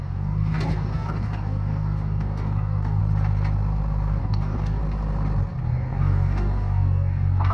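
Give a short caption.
JCB 3DX backhoe loader's diesel engine running under changing load as the front loader bucket scoops, pushes and dumps soil, with scattered clanks and knocks. A reversing alarm beeps in two short runs while the machine backs up.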